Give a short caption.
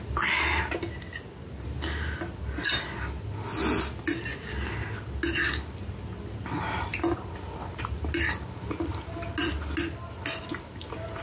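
Close-up eating sounds: chewing, with repeated sharp clinks and scrapes of a fork and knife against a plate as food is cut.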